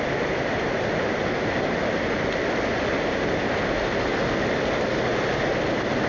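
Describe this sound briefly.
Shallow mountain creek rushing over rocks and small cascades.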